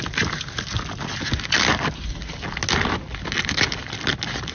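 A Dangote cement sack being torn open by hand: a series of short, irregular tearing and rustling sounds, the loudest about two seconds in.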